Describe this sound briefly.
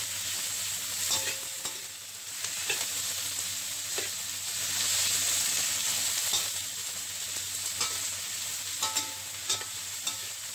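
Sliced onions sizzling in hot oil in a stainless steel wok while a spatula stir-fries them, with frequent sharp scrapes and taps of the spatula against the wok, some ringing briefly.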